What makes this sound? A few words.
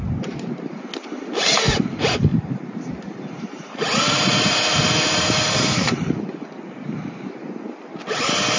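drill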